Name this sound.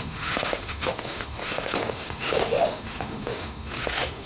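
knife carving bark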